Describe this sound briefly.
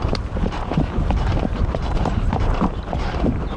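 A horse's hoofbeats, heard from on its back as it is ridden along a dirt and grass farm track: a steady run of dull clip-clops.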